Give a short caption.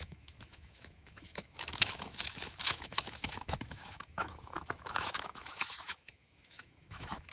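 Close-up paper and packaging handling: paper bags and cards rustling and crinkling, with small sharp clicks and taps of plastic items set down on a tray.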